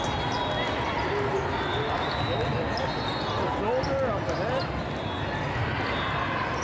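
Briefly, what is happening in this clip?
Din of a volleyball game in a large hall: steady crowd chatter with scattered ball hits and shoe squeaks on the court floor.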